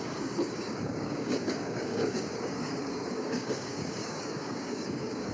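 Moving train heard from an open coach doorway: steady rumble of wheels on rail with a few sharp clicks over rail joints.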